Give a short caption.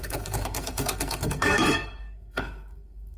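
Wire whisk beating semolina cake batter in a glass bowl. There are a few scattered knocks and taps.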